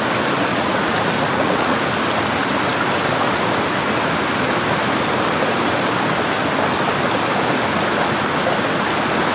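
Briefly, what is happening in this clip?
Shallow rocky creek running over stones and small cascades: a steady rush of water.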